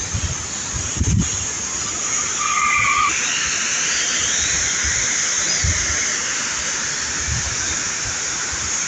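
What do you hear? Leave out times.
Outdoor fountain water spraying and splashing into its basin: a steady hiss that grows slightly louder as it draws nearer.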